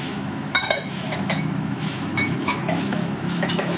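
Metal spoon clinking and scraping against an aluminium saucepan, a string of sharp ringing clinks at uneven intervals, the loudest about three-quarters of a second in.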